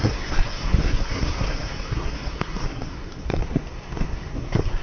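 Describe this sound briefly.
Footsteps of a hiker walking a dirt and rocky trail, picked up by a body-worn camera: a steady run of thuds and light knocks with each step.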